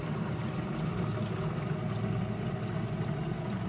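Water from a garden hose running into the plastic tank of a rocket sprayer as it is filled, a steady rush with a low hum under it.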